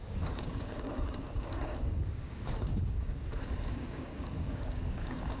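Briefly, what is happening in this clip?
Specialized Stumpjumper Comp mountain bike riding down a dirt trail.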